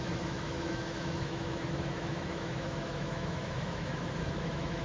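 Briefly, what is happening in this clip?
Street sweeper running steadily.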